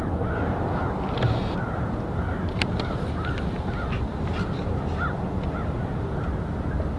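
Steady low rumble of a distant Airbus A310 airliner's jet engines passing overhead on approach, with crows cawing several times.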